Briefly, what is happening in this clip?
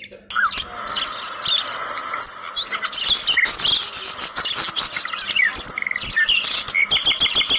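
Caged budgerigars chattering as a flock. Scattered high chirps come first.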